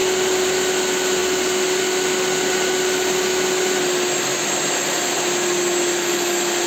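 Electric motor spinning a wooden hacksaw handle in a chuck while sandpaper is pressed against the turning wood: a steady motor hum under a sanding hiss.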